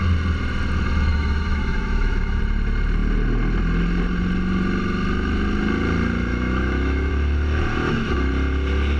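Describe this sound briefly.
Vehicle engine running under way, its pitch rising and falling in steps as it changes gear and speed, over steady wind and road noise.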